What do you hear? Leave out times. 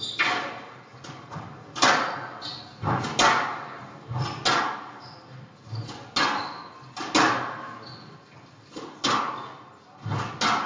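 Squash rally.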